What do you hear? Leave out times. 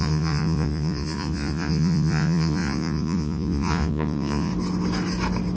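Wax crayon scribbling on a cardboard toilet paper tube: quick, faint strokes as the top of the tube is coloured in while it is turned by hand.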